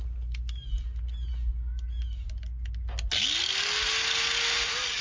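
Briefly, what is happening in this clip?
A low steady hum with a few small clicks.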